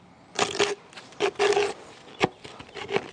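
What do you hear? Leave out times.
Knocks, taps and clicks of PVC conduit, fittings and hand tools being handled and fitted.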